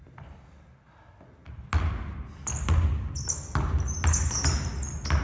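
A basketball being dribbled hard on a wooden gym floor, the bounces starting about one and a half seconds in, with sneakers squeaking as the player drives.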